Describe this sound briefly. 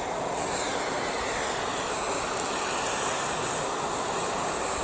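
Hand-held gas torch on a gas cartridge burning with its flame played against a coffee maker, giving a steady, even rushing hiss.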